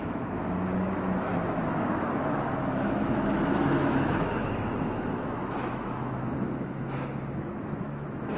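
Roadside traffic dominated by a city bus's diesel engine running as it moves off past the bus stop, swelling in loudness about halfway through. Faint regular footsteps, about one every second and a half.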